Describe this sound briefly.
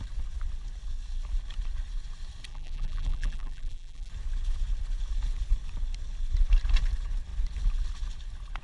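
Mountain bike rolling fast downhill over a grassy dirt track, with wind rumbling steadily on the handlebar-mounted action camera's microphone and occasional knocks as the bike goes over bumps.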